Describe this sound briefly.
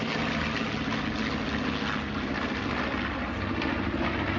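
A formation of World War II piston-engined propeller warbirds flying past, their engines making a steady drone.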